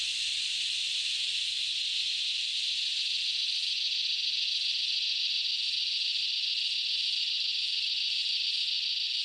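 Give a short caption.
A dense chorus of many cicadas singing at once: a loud, steady, high-pitched drone that does not let up.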